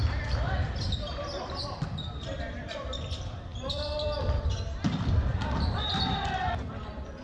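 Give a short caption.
Indoor volleyball game in a large, echoing gym: players and spectators shouting short calls, with the thud of the ball being struck and landing on the hardwood floor.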